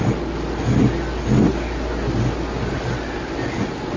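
Graphite pencil sketching on paper: a few soft strokes, the strongest about one and a half seconds in, over a steady low hum.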